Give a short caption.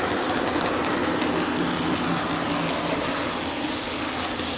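An N-gauge model train running along the track, heard from the camera car riding on it: a steady small-motor hum under a continuous rattle of wheels clicking over rail joints and turnouts.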